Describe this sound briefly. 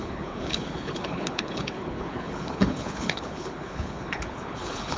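Scuba gear clicking and clinking: metal clips, buckles and hoses on a diver's harness knocking together as he handles and checks his equipment, with a couple of louder knocks.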